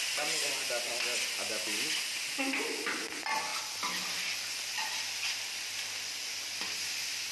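Shredded vegetables sizzling and frying on a hot flat-top griddle as they are tossed and stirred. A steady hiss is broken by a few short knocks, the sharpest about three and a half seconds in.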